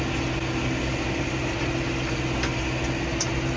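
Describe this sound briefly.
Massey Ferguson tractor engine running at a steady hum, heard from inside the cab.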